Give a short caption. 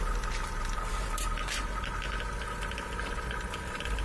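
HO scale model 51 class diesel locomotive running along the track with its wagons: a faint steady whine of the small motor with scattered clicks of wheels and couplers over the rail.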